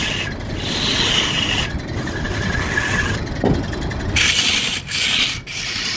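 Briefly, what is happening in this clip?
Wood on a woodturning lathe being worked by a tool held against the spinning block.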